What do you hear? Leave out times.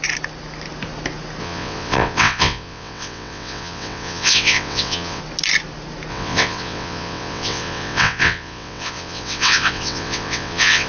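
Eggs being cracked one by one on the rim of a stainless steel mixing bowl: sharp taps and cracks, often two or three in quick succession, with shells set down on the counter between them. A faint low hum runs underneath.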